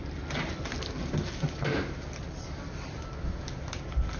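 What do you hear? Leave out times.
Boiled snow crab being broken apart by hand: shell and leg joints cracking in a few sharp snaps.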